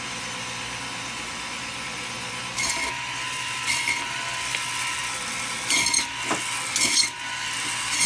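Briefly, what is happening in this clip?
Butcher's meat band saw running with a steady hum.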